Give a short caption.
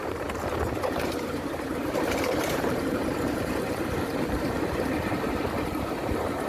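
Single-cylinder 150 cc motorcycle engine running steadily while being ridden along a dirt road.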